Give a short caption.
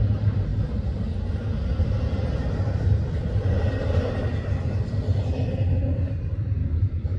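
Double-stack intermodal well cars rolling past: the steady rumble of steel wheels on rail.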